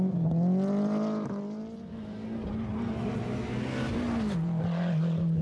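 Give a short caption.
Rally car engines revving hard, the pitch climbing and falling back several times as a car shifts up through the gears.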